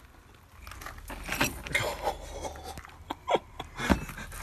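Steel rings of butted chainmail clinking and jingling as the mail is gripped and handled. Near the end, a dog gives a few short falling whines.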